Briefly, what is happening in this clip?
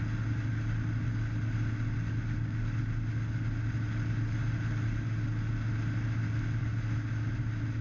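Motorcycle engine running at a steady cruising speed, heard from a camera mounted on the bike's fairing: a constant low drone that holds one pitch throughout, with wind and road noise rushing over it.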